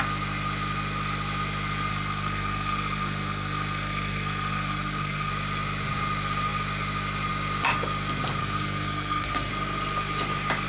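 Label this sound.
machine hum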